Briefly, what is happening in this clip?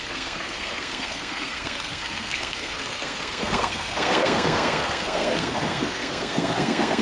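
Steady splash of a small waterfall pouring from a rock feature into a pool.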